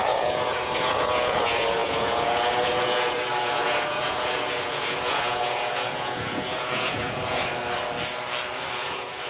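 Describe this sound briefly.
Two-stroke petrol engines of a pair of large radio-controlled OV-10 Bronco models, each with twin 35cc engines, buzzing in flight.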